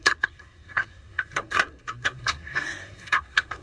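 Irregular light metallic clicks and clinks, a few each second, from a loose metal bracket and hand tools being handled, over a steady low hum.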